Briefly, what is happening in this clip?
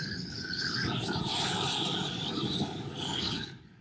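Handheld propane roofing torch firing in several long bursts of hiss, heating the roof membrane on the wall.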